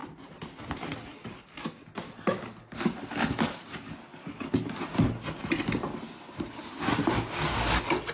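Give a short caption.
Cardboard toy box being handled on a wooden table: rustling, tapping and scraping as the box is opened and the inner cardboard tray slides out.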